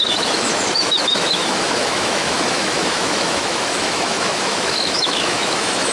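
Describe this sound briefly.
A rushing mountain stream and small waterfall make a steady hiss of water.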